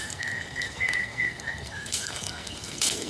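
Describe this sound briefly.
Dry twigs snapped and broken by hand: a string of sharp, irregular cracks with the brittle rustle of dry branches between them.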